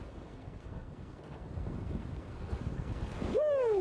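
Whitewater rushing steadily around an inflatable kayak running a river rapid. Near the end, a loud whooping "Woo!" rises and falls in pitch.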